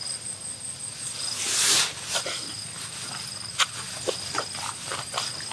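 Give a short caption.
Insects trilling steadily in the background.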